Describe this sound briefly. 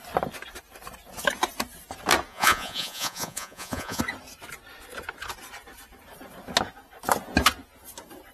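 Handling noise of a car battery cover being worked loose and taken off: scattered clicks, knocks and rustling.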